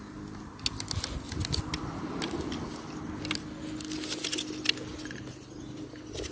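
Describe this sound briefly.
Small plastic clicks and scraping as a screwdriver tip prises a windscreen-washer nozzle out of a plastic brake-light housing.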